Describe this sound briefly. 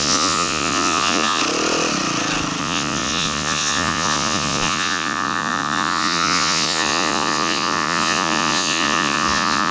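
Motocross dirt bike engine running as the bike rides the track.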